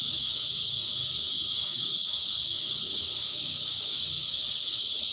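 Cicadas chorusing: a loud, high, unbroken buzz that holds steady throughout.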